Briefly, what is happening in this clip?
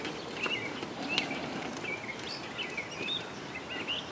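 Birds chirping and singing in the background.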